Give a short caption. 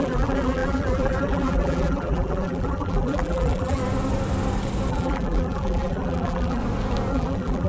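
A mass of honeybees buzzing around an opened hive and the brood frame being held up: a dense, steady hum.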